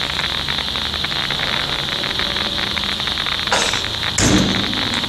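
Steady hiss of radio static with a thin high whine, answering an unanswered radio call. A single sharp knock comes a little before four and a half seconds in.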